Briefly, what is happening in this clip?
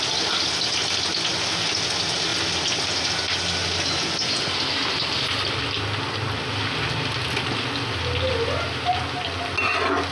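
Sliced onions sizzling steadily in hot oil in a kadhai, frying until they brown.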